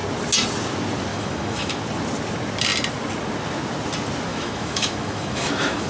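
Soft copper tubing being uncoiled and bent by hand: quiet handling with a sharp click about half a second in, a short scrape about two and a half seconds in, and a few light ticks of metal later.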